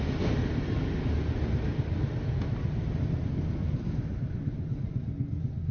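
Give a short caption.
ATM Class 1500 vintage tram running on its rails.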